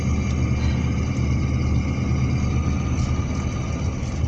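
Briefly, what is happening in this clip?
Steady low rumble of a car's engine and tyres heard from inside the cabin while driving, with a faint steady high whine above it.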